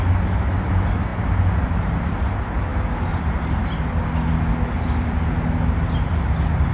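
A steady, low mechanical hum over an even background rush, with a few faint high chirps now and then.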